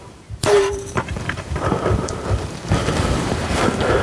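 A bow shot about half a second in: a sharp snap of the released string with a short ringing hum, followed about half a second later by a second, quieter smack. Then light scattered scuffs as the pronghorn buck bolts.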